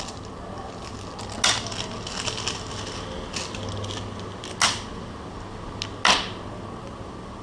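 Hands handling a small plastic bag of screws and plastic parts: faint crinkling and three sharp clicks spaced over several seconds.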